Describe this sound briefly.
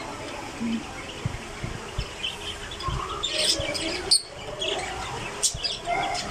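Caged budgerigars chirping and chattering.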